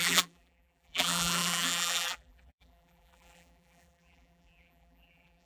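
Kobalt 24-volt brushless cordless driver driving a screw into a wooden board in two bursts of about a second each, with a short pause between. After the second burst only faint outdoor background remains.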